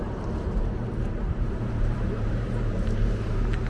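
Bus engine running with a steady low hum, heard as road-vehicle noise.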